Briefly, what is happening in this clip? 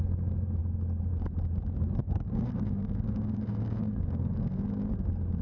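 Motorcycle engine running under way on a dirt road, its pitch rising and falling with the throttle, with a few brief dips in loudness.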